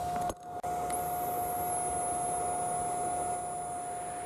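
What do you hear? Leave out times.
Steady mechanical hum with a steady whine, like a fan or machine running.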